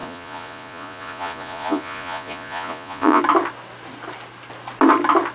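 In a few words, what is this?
knock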